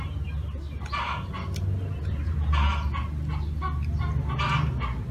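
Chickens clucking, with four loud squawking calls spaced about one and a half to two seconds apart and fainter clucks between, over a steady low rumble.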